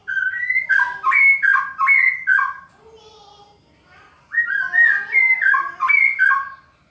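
White-rumped shama (murai batu) singing two loud phrases of whistled notes that jump up and down in pitch, each about two seconds long, the second starting about halfway through.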